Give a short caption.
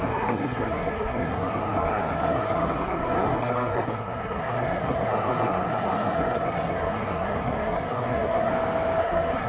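Onboard running sound inside a JR West 221 series motor car (KuMoHa 221-55), heard under way. The traction motors and gears whine in a pitch that slowly rises as the train gains speed, over a steady wheel-on-rail rumble with a few single knocks.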